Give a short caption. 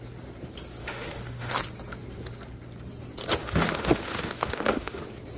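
Rustling and handling noise of a hand-held phone camera and clothing, with scattered light knocks and footsteps while walking.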